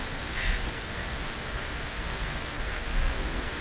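Steady hiss of background noise, even throughout, with no other distinct sound.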